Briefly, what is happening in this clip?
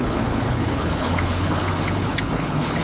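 Steady low rumble of an idling engine.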